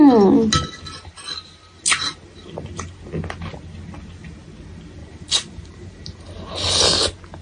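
A woman's short wavering vocal sound in the first second, then soft mouth clicks and chewing, and about seven seconds in a brief slurping suck on a sour lemon wedge.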